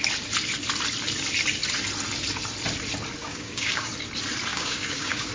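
Kitchen tap running into a plastic basin of salted milkfish pieces in a steel sink, with irregular splashing as a hand rubs and rinses the fish.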